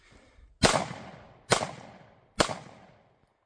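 Walther PDP Pro SD pistol firing three shots a little under a second apart, each dying away in a short echo.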